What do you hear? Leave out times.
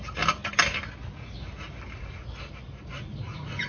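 Scattered metal clinks and knocks from handling a Vespa GTS stock exhaust muffler and hand tools against the scooter, with a few sharper knocks standing out.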